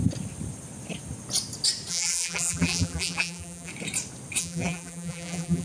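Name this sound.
animal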